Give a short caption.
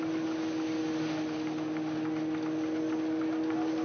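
Vintage threshing mill running at steady speed, a constant hum from its spinning drum over a continuous rattle of straw and working parts.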